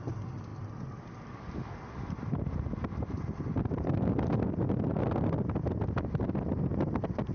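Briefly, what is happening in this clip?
Wind rushing and buffeting on the microphone from a moving vehicle, over low road and engine rumble.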